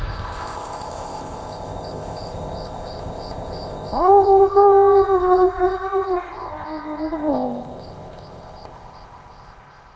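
A wolf howling once: one long call that starts about three and a half seconds in with a brief rise, holds a steady pitch for about three seconds and falls away at the end, over a faint steady background hiss that then fades out.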